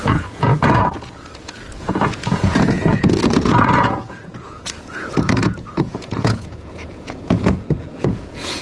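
Irregular knocks, rubbing and scraping against a plastic kayak as a caught bass and a plastic fish-measuring board are handled, in several clusters with short lulls between.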